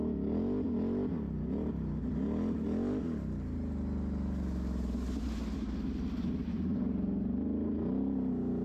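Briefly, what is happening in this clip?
Can-Am Renegade X mr 1000R ATV's V-twin engine running hard and revving up and down as it ploughs through a flooded, muddy trail, with water splashing around the machine.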